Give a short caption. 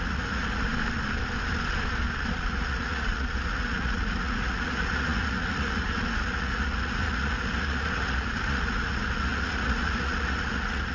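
2014 Ford Mustang GT's 5.0-litre V8 with a straight-piped exhaust, cruising at a steady speed: a deep, even exhaust drone that neither rises nor falls.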